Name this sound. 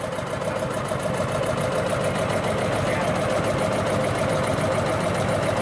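boat engine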